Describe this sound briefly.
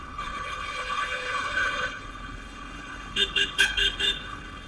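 Vehicle horn honking over steady motorcycle and traffic noise.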